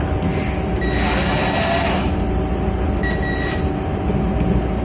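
Screw gun driving a zinc-plated screw down into a bronze ground clamp: a whining run of just over a second starting about a second in, then a short second burst about three seconds in.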